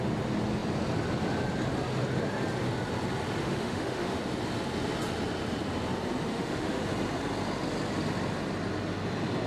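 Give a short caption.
Large modern tractors, including a Valtra and a Fendt, driving past one after another, their diesel engines running steadily under a constant hiss of big tyres on wet tarmac.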